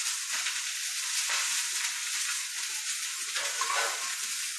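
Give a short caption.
Food sizzling on a hot sizzler plate greased with ghee, under a steady hiss, while a spoon scrapes and clinks against a metal pot as food is served onto the plate.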